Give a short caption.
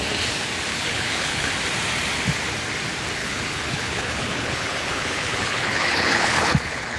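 Budd rail diesel car rolling slowly on newly restored siding track: a steady diesel running noise and wheel-on-rail rush, with occasional sharp knocks from the wheels and track. The noise builds a little as the car nears.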